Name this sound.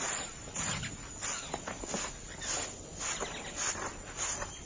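cow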